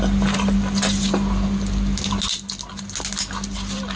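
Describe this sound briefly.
Close-up eating sounds: chewing, with sharp crunches and crackles as giant freshwater prawns in butter garlic sauce are eaten and their shells are peeled apart by gloved hands.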